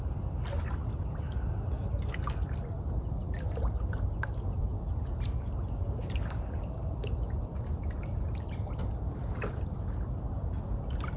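Water dripping and trickling against a kayak, with many small splashes and clicks over a low steady rumble. Two short, high, falling bird chirps, one at the start and one about five and a half seconds in.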